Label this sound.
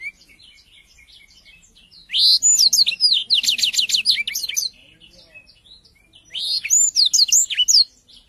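songbird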